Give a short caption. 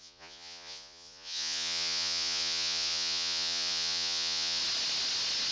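Hand hammer forging a red-hot 52100 bearing-steel blade on a steel anvil block.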